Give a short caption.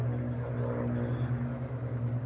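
Supermarine Spitfire's Rolls-Royce Merlin V12 engine running steadily as the fighter flies past overhead: a low, even hum with a slight flutter.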